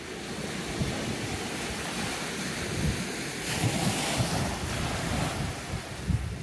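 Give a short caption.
Sea waves washing in and drawing back.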